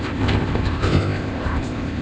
Zhongli Station, Taoyuan County - platform
On the platform waiting for the train, Zoom H4n+ Soundman OKM II
Zhongli City, Taoyuan County, Taiwan, 12 August 2013